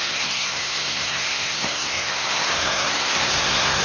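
Waterfall rushing: a steady, even hiss of falling water that grows gradually louder over the second half as it is approached.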